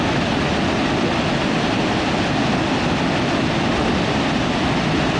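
Water pouring over Brooks Falls, a low, wide river waterfall, rushing steadily and loudly.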